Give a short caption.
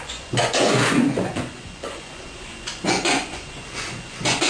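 People with mouths full of dry breadcrumbs coughing and spluttering in short breathy bursts.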